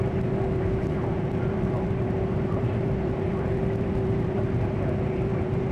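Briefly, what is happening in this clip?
Combine harvester running as it cuts oilseed rape, heard from inside the cab: a steady engine and machinery drone with one constant hum over it.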